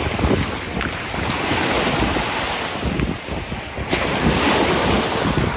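Sea waves washing onto the shore, swelling twice (about one and a half seconds in, and again about four seconds in), with wind buffeting the microphone as a gusty low rumble.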